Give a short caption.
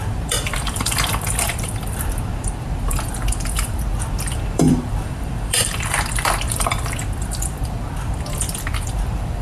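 A spoon serving creamy salad into a glass bowl: scattered light clinks of the spoon against the glass, with soft scooping and squishing sounds in between.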